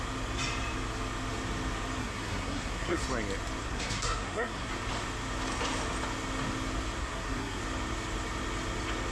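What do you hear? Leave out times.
Heavy scrapyard machinery with diesel engines running steadily at a constant pitch, with a few brief rising and falling whines.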